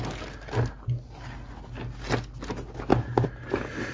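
Handling noise: a small plastic bag crinkling, loudest in the first half second, then scattered light knocks and rustles as hands work in a nylon carry case.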